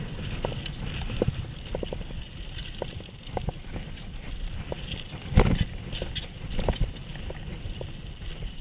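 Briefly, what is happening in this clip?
Mountain bike riding fast down a dirt trail: tyres rolling on dirt and the bike rattling over bumps, under a constant low rumble.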